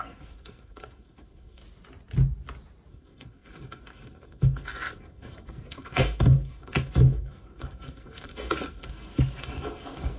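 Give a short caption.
Handling noise from a rubber protective cover being stretched and pressed onto a diagnostic tablet: irregular knocks, thuds and rubbing of rubber on plastic.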